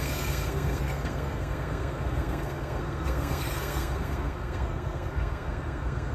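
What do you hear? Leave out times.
Diesel locomotive running, its engine a steady low drone as it moves on the track.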